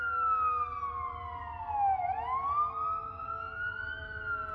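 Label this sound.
siren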